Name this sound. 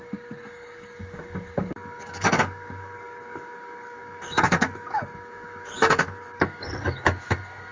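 cordless drill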